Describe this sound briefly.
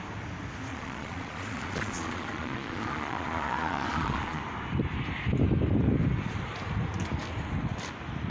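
Footsteps and camera handling noise over a steady background of vehicle noise.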